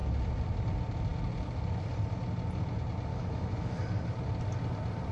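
Low, steady rumble of a car engine heard from inside the car's cabin.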